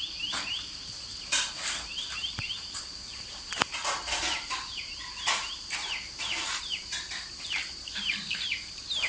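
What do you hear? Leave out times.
Chickens calling: runs of short, high-pitched, falling chirps repeated again and again, faint, over a steady high-pitched hum.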